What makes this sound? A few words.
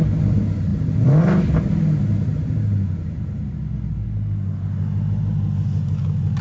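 car exhaust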